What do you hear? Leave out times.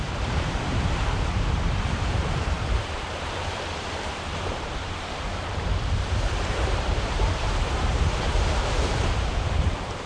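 Wind blowing over the microphone on top of a steady wash of sea waves and surf.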